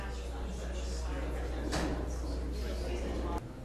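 Indistinct voices over a steady low hum that cuts off suddenly about three and a half seconds in.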